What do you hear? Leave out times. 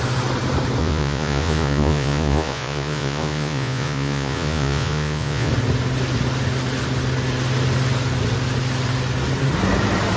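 Motorboat engine running steadily under a tow load, over the rush of its churning wake.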